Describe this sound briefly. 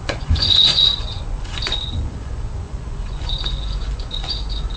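Small falconry bells on a Harris hawk jingling in short, irregular shakes, about ten over the stretch, each a brief high metallic ring.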